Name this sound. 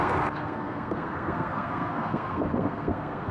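jet engine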